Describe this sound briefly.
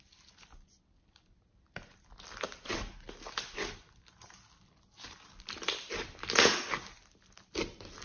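Glossy slime mixed with small beads being stretched, folded and squeezed by hand, giving irregular bursts of sticky clicking and crinkling with short quiet pauses between handfuls.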